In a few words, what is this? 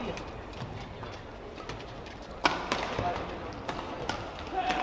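badminton racket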